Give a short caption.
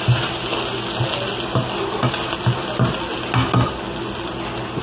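Eggs and bell peppers sizzling in a nonstick frying pan.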